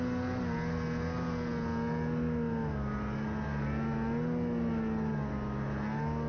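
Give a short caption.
Snowmobile engine running hard under load in deep powder snow.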